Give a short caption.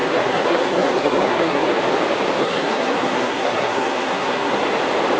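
Blue Train sleeper coaches rolling past, a steady noise of wheels on track.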